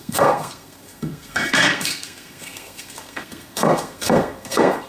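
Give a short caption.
A cleaver chopping an onion on a wooden chopping block.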